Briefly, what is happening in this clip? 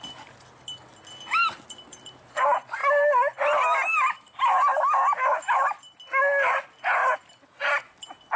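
Beagles baying while working a scent trail.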